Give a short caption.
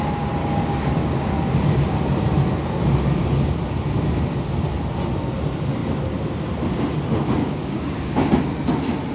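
Osaka Metro 22 series subway car running at speed through a tunnel, heard from inside the car. A steady, loud rumble of wheels and running gear carries a faint whine and a few sharp rail clicks. It is a refurbished car with a notably loud running sound.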